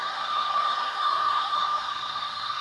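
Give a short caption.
Class 20 diesel engine sound played by a model locomotive's DCC sound decoder through its small speaker, idling steadily while the model stands still.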